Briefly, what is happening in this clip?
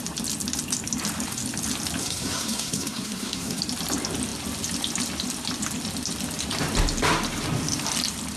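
Breaded chicken bread rolls deep-frying in hot oil in a nonstick kadai: a steady sizzling hiss full of small crackles and pops, starting as the first roll goes into the oil. A few sharper knocks and clinks come from the metal tongs turning the rolls.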